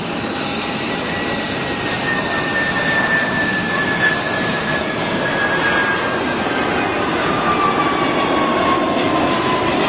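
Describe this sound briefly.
An Airbus A300-600ST Beluga's two General Electric CF6-80C2 turbofan engines at climb power just after takeoff, passing close.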